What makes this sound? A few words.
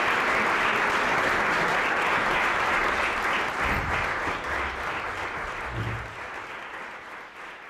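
applause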